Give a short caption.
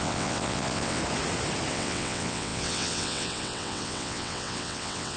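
Steady rush of a river running over rocks and sand to the sea, mixed with ocean surf washing in, the sound swelling louder now and then.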